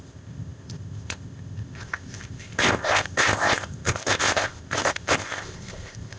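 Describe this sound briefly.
Small hand trowel scraping and digging into soil strewn with broken glass.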